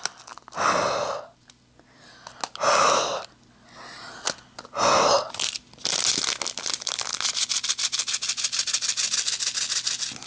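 Small plastic bags of diamond-painting drills crinkling and rustling as they are handled, a dense crackle through the second half, after three short breathy rushes of noise.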